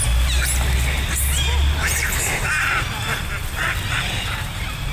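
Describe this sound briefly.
Animal calls: many short, high calls, some arched and coming in quick runs.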